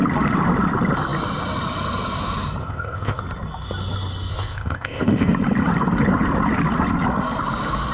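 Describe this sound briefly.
Scuba diver breathing through an open-circuit regulator underwater: a hiss on each inhale.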